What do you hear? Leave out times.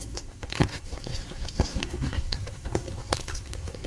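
Close-miked chewing and eating mouth sounds of a person eating soft food with her hands: many short, sharp wet clicks scattered unevenly, over a steady low hum.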